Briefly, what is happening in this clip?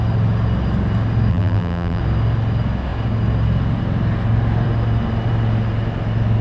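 Helicopter running, with a steady, pulsing low rotor drone.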